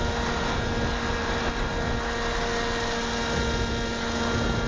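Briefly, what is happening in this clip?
Electric motor and pusher propeller of an EasyStar RC model plane running steadily, heard from a camera mounted on the plane.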